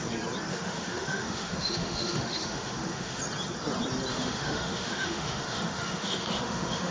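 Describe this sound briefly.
Outdoor bird chorus: many small birds chirping in short high notes over a steady background hiss.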